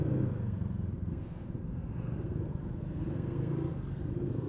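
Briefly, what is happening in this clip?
Motorcycle engine running while the bike rides slowly among other motorcycles, its note rising and falling with the throttle.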